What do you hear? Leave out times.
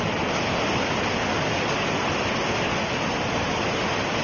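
Steady rain falling on dense garden foliage: an even, unbroken hiss with no let-up.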